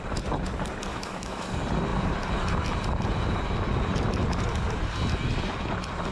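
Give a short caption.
Continuous rumbling, rattling noise on a GoPro's microphone as it is carried along a rough trail, with many small clicks and knocks and a strong low rumble.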